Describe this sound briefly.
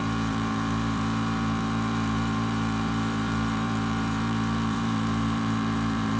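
Small 4000 psi (300 bar) electric high-pressure air compressor running steadily while it fills a scuba tank: a constant, even mechanical drone with a steady hum.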